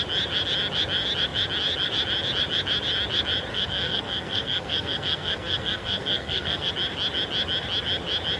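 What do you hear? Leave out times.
A dense chorus of many frogs calling at once from a flooded, newly planted rice paddy: rapid pulsing calls overlapping into a steady, unbroken din.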